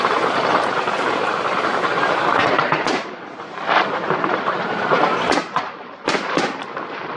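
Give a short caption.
Fireworks display.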